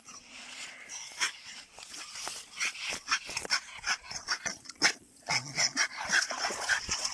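A German Jagdterrier panting, with a brief whine about three-quarters of the way through, and water splashing as it wades in shallow water and climbs out onto the bank.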